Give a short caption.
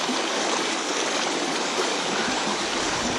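Fast, shallow water rushing over the stones of a river riffle: a steady, even hiss.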